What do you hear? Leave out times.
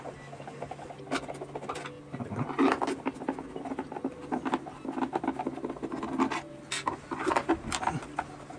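Hand screwdriver backing screws out of a plastic power-station case: irregular scratchy squeaks and clicks as the bit turns in the screw heads, with small knocks as the case is handled. A faint low steady hum runs underneath.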